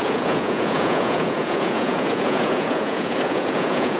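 Steady rushing noise of surf washing up the beach, mixed with wind noise on the microphone.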